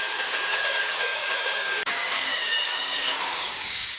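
Cordless drill spinning a 38 mm core bit that grinds through a wet ceramic candle holder: a harsh, steady grinding with a faint high whine, breaking off for an instant about two seconds in and stopping shortly before the end.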